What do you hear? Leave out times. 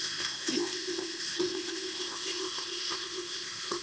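Cold tap water running into a bathroom sink while leftover shaving lather is splashed and rinsed off the face by hand.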